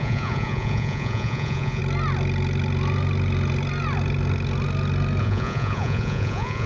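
Antique tractor engine running steadily as it pulls the sled. Over it come short high squeals that rise and fall in pitch, about one a second, then one long held squeal near the end.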